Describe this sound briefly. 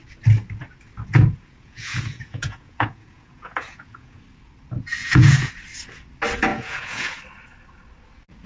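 Handheld cordless electric screwdriver running in a series of bursts.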